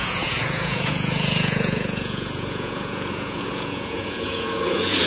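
A small engine running with a fast, even putter that swells about one and a half seconds in; near the end a steadier, lower engine hum comes in.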